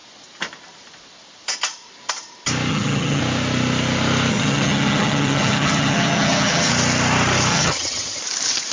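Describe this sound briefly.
A few light clicks and knocks.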